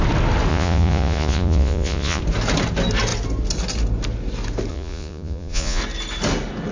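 Low city traffic rumble fading away, then a run of small metallic clicks and jingles, the sharpest two near the end: keys and a door lock as a door is opened.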